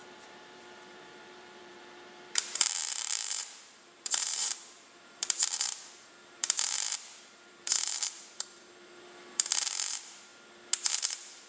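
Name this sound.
MIG welder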